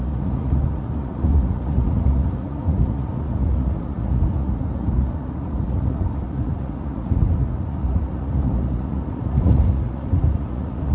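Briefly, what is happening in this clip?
Car driving at highway speed, heard from inside the cabin: a steady low rumble of tyre and engine noise, with a couple of faint clicks.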